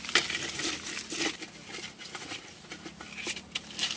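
Leafy twigs rustling and crackling as they are picked and stuffed into a clay pot. The sound comes in irregular bursts, loudest in the first second and a half.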